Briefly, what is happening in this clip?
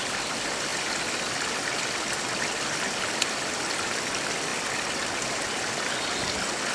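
Arriva Trains Wales Class 175 diesel multiple unit running past on a curve, a steady rushing noise from the train.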